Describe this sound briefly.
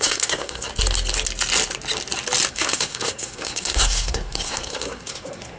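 Foil wrapper of a SkyBox trading-card pack crinkling and tearing as it is ripped open by hand.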